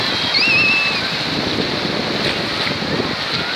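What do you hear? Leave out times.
Shallow surf washing in and out over the sand, with wind buffeting the microphone.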